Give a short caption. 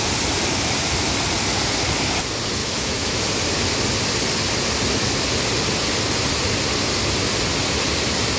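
Waterfall running high after heavy rains: a steady rush of falling water.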